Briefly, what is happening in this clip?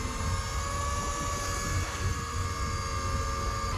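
Steady motor whine over a low drone, with wind buffeting the microphone.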